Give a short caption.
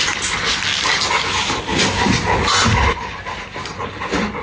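Chocolate Labrador retriever panting softly with its mouth open.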